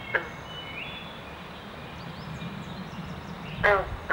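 Frogs calling from a pond: two pairs of short, loud croaks, each dropping in pitch, the two calls of a pair about half a second apart. One pair comes at the start and the other about three and a half seconds in, with faint bird notes in between.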